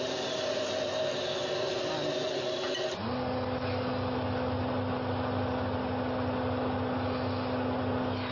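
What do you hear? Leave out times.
Wooden round-stick milling machine running, its motor and spinning cutter head humming steadily while square wooden stock is fed through and rasped into round broom-handle sticks.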